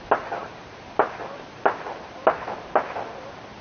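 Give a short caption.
Ten .22 rifle shots heard from about a mile downrange of the shooter: sharp cracks at uneven intervals, each with a short echoing tail.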